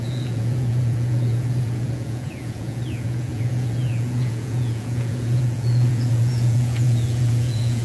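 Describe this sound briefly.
A heavy diesel truck engine idling with a steady low hum that swells and fades a little in loudness. Faint bird chirps come through now and then.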